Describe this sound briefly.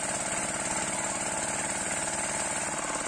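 An 8 hp single-cylinder diesel engine on a water pump set runs steadily with a fast, even knocking beat, freshly started.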